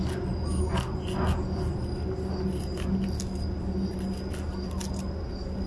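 Small knife slicing kernels off a fresh corn cob: a scattered run of short, crisp cuts and clicks. A steady high-pitched hum runs behind it.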